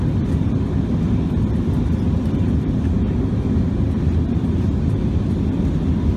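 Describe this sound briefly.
Steady low cabin noise of an Airbus A321-200 climbing after take-off, heard from inside the passenger cabin: engine and airflow noise.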